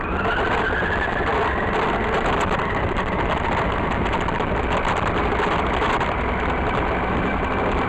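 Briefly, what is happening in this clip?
RC car running along a concrete sidewalk, heard from the camera riding on it.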